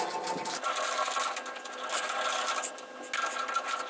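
Metal lathe running while an insert turning tool cuts a metal bar: a scratchy, crackling cutting noise over a steady machine whine.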